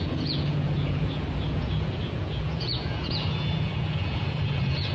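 Several short, high bird chirps that slide downward, some in pairs, over a steady low hum.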